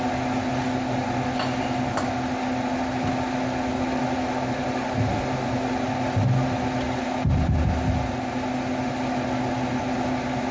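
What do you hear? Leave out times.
Steady electric fan hum with a constant low tone. A few light clicks.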